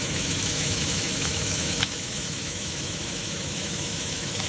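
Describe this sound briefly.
Lamb leg steaks sizzling steadily in butter in a stainless steel frying pan, a continuous frying hiss.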